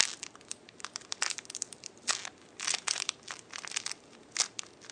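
Clear plastic packaging bag crinkling in the fingers as the small squishy inside is squeezed and turned, a run of irregular crackles.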